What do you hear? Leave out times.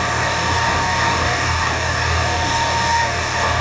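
Atomstack A10 Pro laser engraver running an engraving job: a steady whir of its fans.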